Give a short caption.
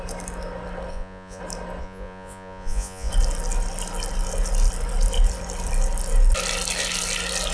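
Pork simmering in its braising liquid in a pan: a steady hiss of bubbling liquid.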